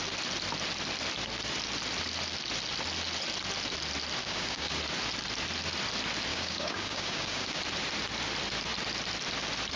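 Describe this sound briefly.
Bratwursts and hot dogs sizzling steadily as they fry, a dense even hiss with fine crackle.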